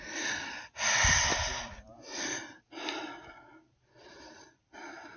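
A person breathing hard and out of breath from climbing a steep trail: about six heavy breaths, the second the loudest, then growing fainter.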